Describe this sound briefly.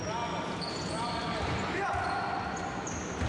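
Basketball game in play on an indoor court: the ball bouncing as it is dribbled, with short high squeaks of sneakers on the floor, in a large echoing hall.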